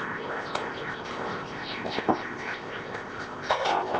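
Outdoor ambience of birds chirping and poultry calling, with a few light clicks. A louder call from a duck or other fowl comes near the end.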